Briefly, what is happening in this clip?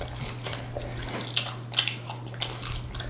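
Close-miked eating of sauced chicken wings: wet mouth smacks, sucking and small clicks as meat is stripped from the bones.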